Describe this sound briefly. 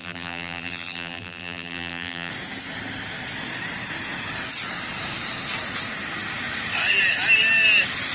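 Diesel engine of a loaded sugarcane truck running at low speed as it creeps onto the unloading platform, over a steady din of sugar-mill machinery.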